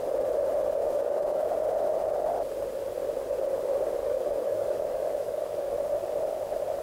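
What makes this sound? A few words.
static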